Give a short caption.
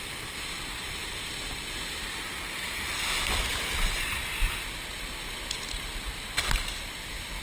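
Shallow sea water lapping and sloshing around a wading angler.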